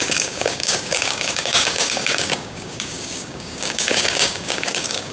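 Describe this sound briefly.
Paper crinkling and rustling as hands fold and pinch a partly folded origami dolphin, in irregular bursts of crackles with short pauses between.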